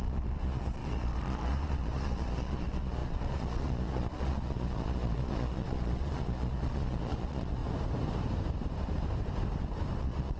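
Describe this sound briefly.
Motorcycle engine running on the road, with wind rumbling over a helmet-mounted camera microphone.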